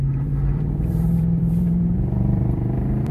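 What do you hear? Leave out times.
Nissan Patrol Y62's 5.6-litre V8 accelerating through an aftermarket exhaust.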